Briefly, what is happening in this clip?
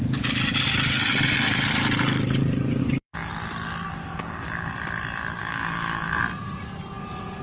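The small electric motors of a micro twin-engine RC plane whine in flight.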